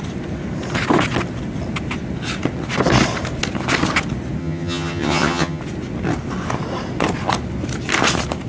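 Phone handling noise: scattered clicks, knocks and short rustles, every second or two, as hands move about and brush the phone's microphone.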